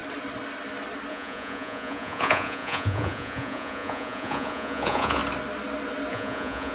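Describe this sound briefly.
Steady motor hum from a kitchen appliance.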